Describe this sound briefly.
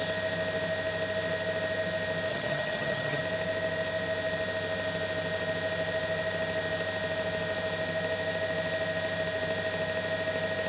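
News helicopter's turbine engine and rotors running, a steady, unchanging drone with a constant whine over it.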